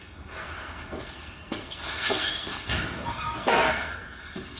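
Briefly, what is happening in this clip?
Weight plates being loaded onto a barbell: a few loud metallic clanks.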